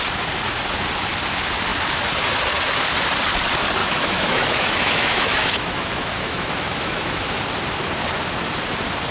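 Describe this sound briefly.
Steady rush of flowing water from a stream pouring over rocks.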